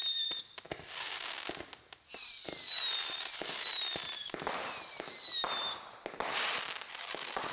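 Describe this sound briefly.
Firework barrage (cake) firing shot after shot with rushing bursts of noise.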